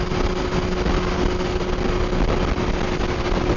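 Suzuki Hayabusa's inline-four engine running at a steady cruise under way, with wind noise over the microphone. A brief click near the end.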